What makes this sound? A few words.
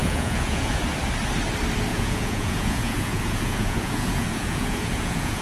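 background noise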